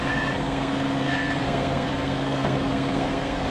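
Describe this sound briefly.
Antique circular sawmill running steadily with its 42-inch blade spinning free and no cut under way: an even engine-and-machinery hum with a slight regular throb.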